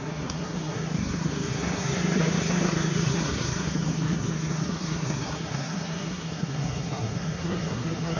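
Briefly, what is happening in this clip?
Outdoor background of people's voices and passing motor traffic.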